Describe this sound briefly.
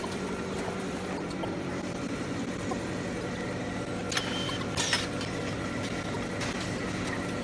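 Automatic grinding-wheel molding machine running with a steady mechanical hum, broken a few times by sharp clacks as its pick-and-place head and molds move.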